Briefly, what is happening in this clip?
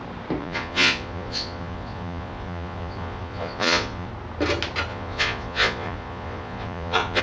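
Scattered light clicks and ticks of a small screwdriver and screws against the sheet-metal drive bay of a desktop computer case as a DVD drive is screwed in.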